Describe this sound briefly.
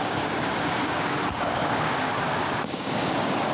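Aerial fireworks shells bursting overhead.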